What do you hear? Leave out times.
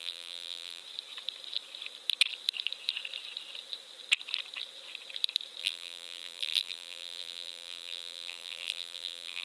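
Underwater ambience heard through a camera's waterproof housing.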